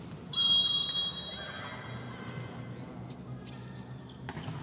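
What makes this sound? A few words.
whistle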